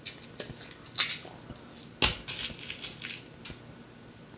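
Air rifle being handled and readied to shoot: a few light clicks, then a sharper clack a little over one and a half seconds in followed by brief light rattling, and a couple more faint clicks near the end.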